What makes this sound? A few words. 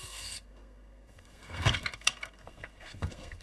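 electric screwdriver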